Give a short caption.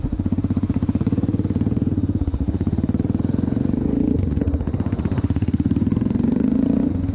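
Enduro motorcycle engine running under throttle.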